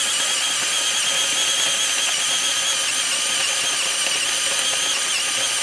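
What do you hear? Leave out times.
Handheld DeWalt power drill running a twist bit through 5/8-inch steel plate, a steady high whine as the bit cuts into the metal.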